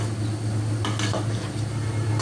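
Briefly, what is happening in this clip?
Metal spatula knocking and scraping against a stainless steel steamer pan while chicken pieces are turned: a few sharp clinks over a steady low hum.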